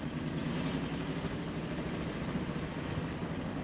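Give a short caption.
1965 Bentley S3 being driven.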